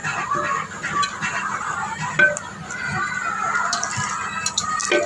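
Raw mutton pieces being laid into a clay cooking pot (handi), with two sharp clinks as meat and bone knock against the clay, about two and a half seconds in and near the end.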